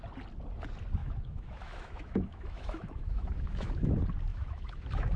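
Wind buffeting the microphone over sea water splashing in irregular bursts.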